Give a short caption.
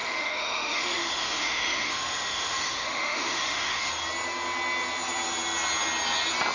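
Milwaukee M18 FUEL cordless table saw running and ripping a board.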